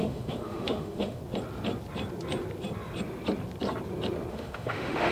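Socket ratchet clicking as it is worked on a rear brake caliper bolt: a run of light, sharp clicks, about three a second.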